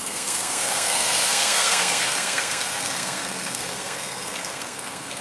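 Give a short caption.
Parboiled noodles deep-frying in hot oil.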